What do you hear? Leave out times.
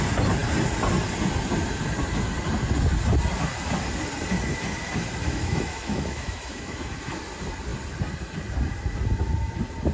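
Ivatt Class 2 2-6-2T steam tank locomotive moving slowly with a rake of coaches while shunting. Wheels click over rail joints as the coaches pass.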